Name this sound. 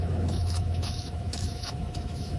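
thermal paste spreading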